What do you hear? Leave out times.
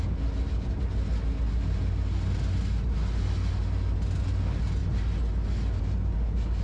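Moving train heard from on board: a loud, steady low rumble with a constant engine drone.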